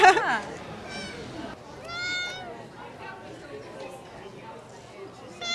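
A cat meowing twice, about one and a half seconds in and again near the end, each call rising and then falling in pitch.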